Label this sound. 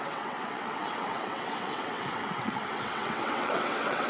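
bus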